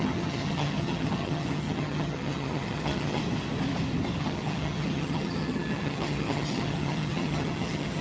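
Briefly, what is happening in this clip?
Regional passenger train, hauled by a Trenitalia electric locomotive, rolling past on the near track: steady wheel and rail noise with clickety-clack over the joints.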